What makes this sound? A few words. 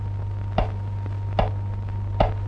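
clock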